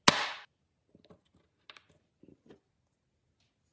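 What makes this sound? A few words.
domino joiner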